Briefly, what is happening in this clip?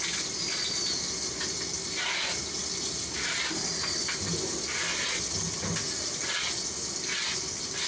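Kittens play-fighting on a cloth-covered lap: faint rustling of fabric in short bursts over a steady low hiss.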